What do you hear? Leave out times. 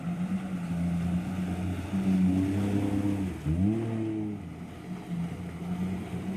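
An off-road 4x4's engine working under load.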